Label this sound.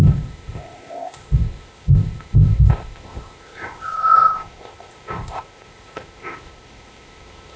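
subwoofer handling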